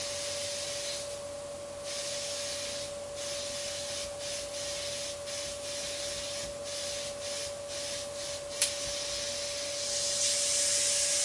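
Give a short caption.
Air hissing out of the open valve of a vinyl inflatable swan as it deflates.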